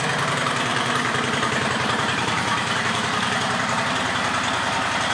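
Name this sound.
motorcycle engine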